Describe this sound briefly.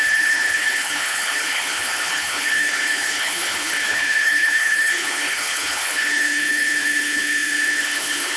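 Electric air pump running steadily, blowing air into an inflatable pool: a steady motor whine over a rush of air, swelling slightly in loudness now and then.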